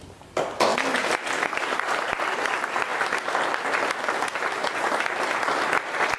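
Audience applauding: dense clapping starts under half a second in, after a brief hush, and cuts off suddenly near the end.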